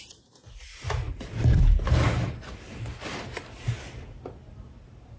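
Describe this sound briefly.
Hard plastic clicks and rattles from handling a Brother RJ4030Ai mobile receipt printer.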